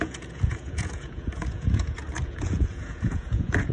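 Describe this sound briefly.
Clear plastic container crackling and clicking as it is handled.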